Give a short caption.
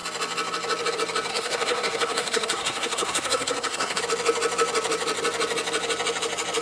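DeWalt scroll saw running, its thin blade cutting intricate curves in plywood with a steady rapid buzz.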